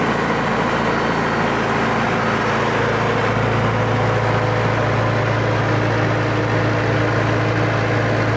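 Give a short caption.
Cummins four-cylinder diesel engine of a 2006 Bomag 815-2 asphalt paver running steadily.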